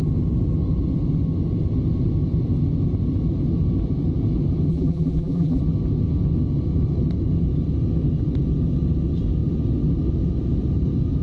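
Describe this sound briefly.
Cabin noise of an Air Arabia Airbus A320 in its climb after takeoff: a loud, steady rumble of the jet engines and rushing air, with a faint whine that rises slowly in pitch.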